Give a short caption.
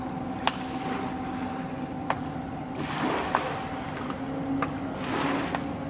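Steady low drone of the departing ferry MV Salish Orca's propulsion carrying over the water.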